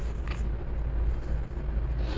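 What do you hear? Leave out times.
Tarot cards being handled and laid down on a cloth-covered table: a few light taps and a brief scrape.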